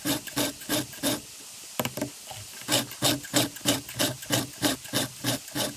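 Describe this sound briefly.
Round chainsaw file rasping across the cutters of a Stihl chainsaw chain, held in a 30-degree filing guide.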